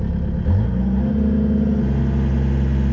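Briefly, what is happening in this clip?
Stihl chainsaw revved hard in about five bursts at the base of a tree trunk.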